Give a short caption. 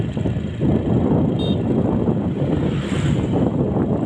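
Wind buffeting the microphone on a moving open vehicle, a loud, steady, low rumble with the running noise of the vehicle mixed in.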